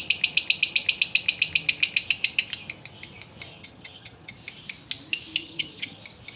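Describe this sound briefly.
Caged monochrome lovebird 'ngekek', its long continuous chatter: an unbroken run of fast, high, evenly repeated chirping notes that goes on without a pause.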